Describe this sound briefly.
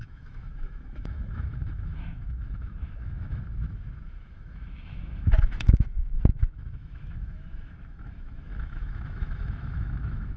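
An Ultra 30 sailboat under way: wind buffeting the microphone and water rushing past the hull.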